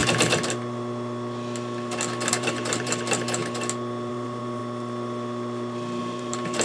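Industrial sewing machine top-stitching fabric in three short runs, the needle mechanism rattling fast and evenly, with a steady hum continuing between the runs.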